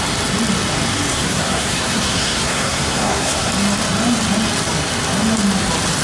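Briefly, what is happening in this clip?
Takoyaki batter sizzling steadily on a hot takoyaki griddle, with light clicks of metal picks turning the balls, over background voices.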